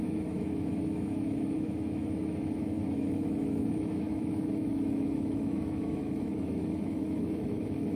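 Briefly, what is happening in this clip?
Electric guitar sound run through a double set of effects pedals, transformed into a loud, steady, dense drone that holds without breaks or distinct notes.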